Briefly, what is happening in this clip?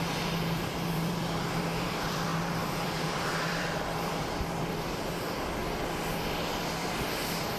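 Airliner engines running, a steady noise with a high whine throughout.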